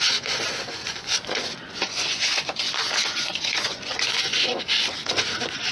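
A scrap of paper rubbing and scraping over cardstock in short, irregular strokes, wiping off a misplaced smear of Tombow liquid glue.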